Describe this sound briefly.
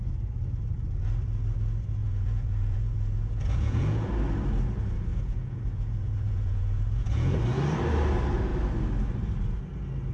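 Nissan 300ZX Z31's V6 running at idle through its exhaust.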